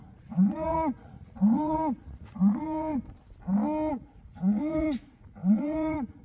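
Black bull calling over and over, about one short call a second, each one rising and then falling in pitch: calling for the herd, which has gone off.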